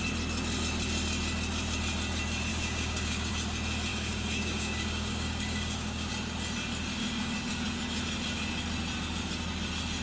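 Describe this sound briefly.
Oliver 77 Standard tractor's six-cylinder engine running steadily at an even speed, exhausting through an aftermarket muffler that replaced the original under-hood muffler.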